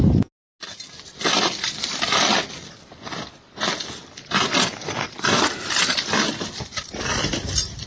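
Loose stones and dry dirt crunching and scraping in irregular strokes, as rocky ground is dug and stepped on. A brief low rumble cuts off abruptly near the start.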